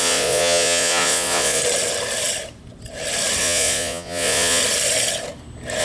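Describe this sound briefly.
3Racing RC drift car driving on coarse asphalt: a continuous rasping scrape of its hard drift tyres on the rough surface along with its small electric motor.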